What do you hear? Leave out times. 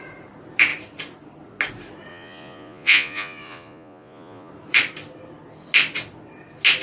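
Kitchen knife chopping peeled papaya on a wooden cutting board.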